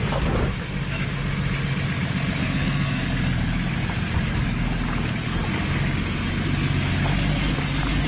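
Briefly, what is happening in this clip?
Nissan Patrol GR off-roader with its engine running steadily.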